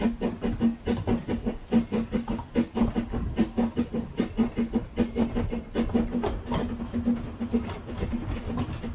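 Narrow-gauge steam locomotive running along the line, heard up close: a rapid, uneven clatter of clicks and knocks over a steady low tone.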